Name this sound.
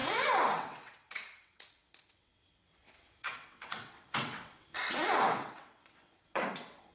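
impact wrench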